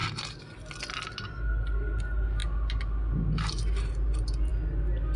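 Cashew nut pieces sprinkled by hand onto thick batter in a steel bowl: scattered small soft clicks and taps in two clusters, over a low steady hum that starts about one and a half seconds in.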